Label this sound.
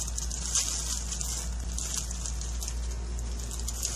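cat tunnel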